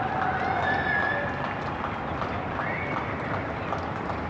First Berlin wide call (I think) to give doctors, nurses, etc. a supportive applause from everyone.
Recorded from my balcony with Sony PCM D100.
Deutschland, 21 March 2020